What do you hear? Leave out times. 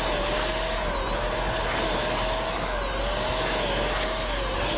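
Small hand-held electric paint sprayer (Penkiya-kun) running with a steady high whine while spraying paint, its pitch dipping briefly over and over in quick runs.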